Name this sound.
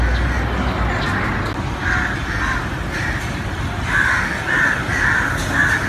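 crow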